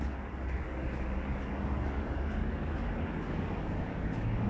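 City traffic: cars and a minibus driving through an intersection, a steady engine and tyre rumble on a slushy road. Footsteps tick along evenly, about two a second.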